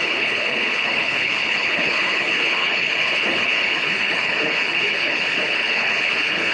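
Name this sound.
model steam locomotive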